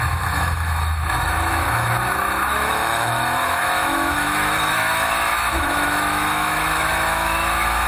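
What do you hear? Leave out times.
Racing car engine heard from inside the cockpit: its pitch falls as the car slows for a corner.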